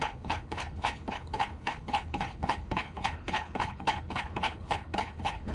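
Small plastic drive wheel of a Tyco US1 log-loading bulldozer mechanism turned by hand, clicking evenly at about five clicks a second as it cranks the 3D-printed reverse retractor through its cycle.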